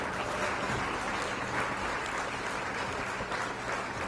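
Applause: many hands clapping in a dense, even spatter.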